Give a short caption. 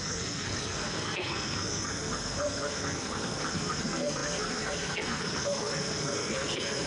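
Rainforest ambience: a steady high insect hiss with scattered bird chirps and rapid ticking calls. A few sharp clicks stand out.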